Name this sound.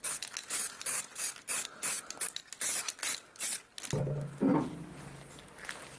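spray paint can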